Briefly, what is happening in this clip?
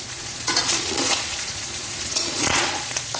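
Ground pork with garlic and onion sizzling steadily in hot oil in a wok, with scattered small pops.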